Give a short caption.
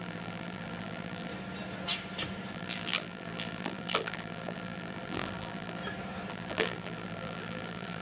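HDPE extrusion blow moulding machine running, with a steady hum and several sharp clicks and knocks at irregular intervals as the blue parison extrudes from the die head and the moulds cycle.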